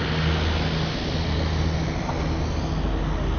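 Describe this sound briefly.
Bell 212 helicopter's twin-turbine engines running during start-up, a steady loud drone with several low tones, as the main rotor begins to turn.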